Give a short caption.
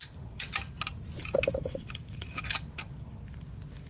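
Metal wrench working a bolt on a motorcycle engine: a series of sharp metallic clicks and clinks.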